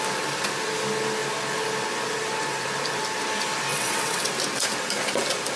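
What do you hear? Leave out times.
Hard plastic parts and small screws clicking and tapping as a plastic RC toy gun-turret housing is handled and fitted to its base plate by hand, with irregular sharp clicks over a steady background hum.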